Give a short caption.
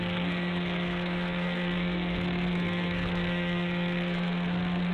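Motor and propeller of a model airplane running at a steady, constant pitch, loud and close to the onboard camera, with a rush of air noise over it.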